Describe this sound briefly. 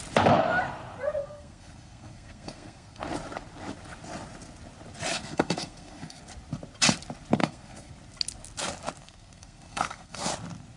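A dog barking in short repeated barks.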